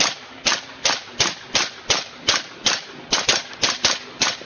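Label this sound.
rifle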